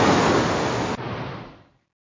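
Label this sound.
ocean waves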